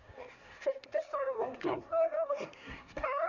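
A person's high, wavering wordless cries and whimpers, several in a row with the pitch bending up and down, cut off suddenly near the end.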